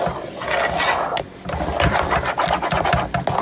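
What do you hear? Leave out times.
Wooden spoon stirring a thick chocolate and peanut butter mixture in a metal saucepan.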